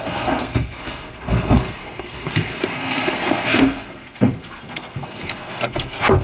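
Plywood floor boards being slid and set into place on a van floor: scraping with a handful of irregular wooden knocks, the loudest about three and a half seconds in.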